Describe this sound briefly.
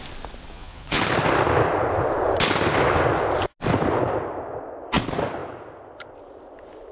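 Shotgun shots.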